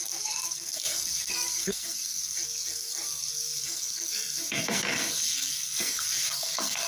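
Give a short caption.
A spatula stirring and scraping oats upma around a pan over a faint steady sizzle, as the last moisture cooks off.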